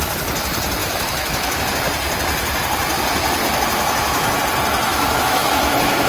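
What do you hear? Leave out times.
Gleaner S98 combine harvesting wheat: its engine and threshing run with a steady rushing noise, heard from out in the field.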